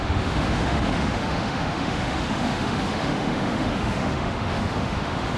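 Stormy sea surf breaking and washing up a pebble beach and concrete slipway, a steady rushing wash, with a low rumble of gusty wind on the microphone.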